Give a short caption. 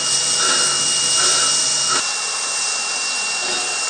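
Steam hissing steadily from the cylinders of steam locomotive NM25, a 1925 NM-class narrow-gauge engine, with a thin high steady tone over the hiss.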